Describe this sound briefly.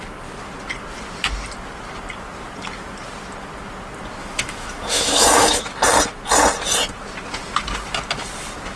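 A person slurping noodles from a bowl.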